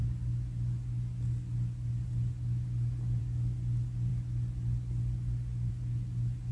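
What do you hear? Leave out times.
Steady low hum with a faint hiss and no other distinct sounds.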